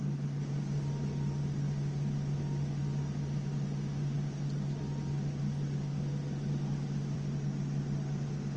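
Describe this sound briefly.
Jet airliner cabin noise heard from a window seat: the engines and rushing air give a steady low drone with a hiss over it, holding one level throughout.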